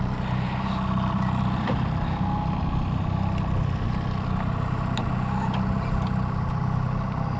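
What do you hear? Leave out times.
Boat outboard motor running at a steady, even hum while trolling. A few faint clicks are heard over it.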